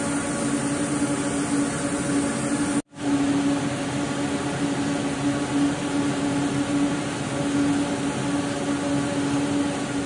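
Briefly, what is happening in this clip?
Compact ring spinning frame running at full production: a loud, steady mechanical drone with a strong, even hum tone over dense whirring.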